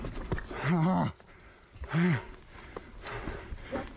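Two short wordless voiced sounds, about a second and two seconds in, like a rider's grunts of effort. Under them runs the scattered clicking and rattling of a mountain bike rolling over a rocky trail.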